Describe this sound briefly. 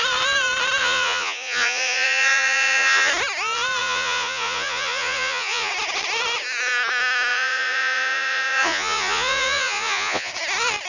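Gas string trimmer engine running at high revs as it cuts tall grass, its pitch wavering up and down with the cutting load.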